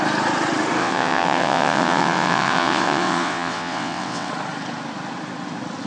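A motor engine running nearby, its sound swelling and then fading a little under three and a half seconds in.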